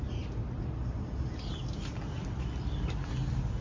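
Steady low background rumble, with two faint short high chirps, one just after the start and one about one and a half seconds in.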